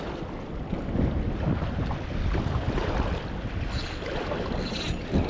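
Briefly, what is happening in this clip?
Wind buffeting the microphone over a steady rush of water.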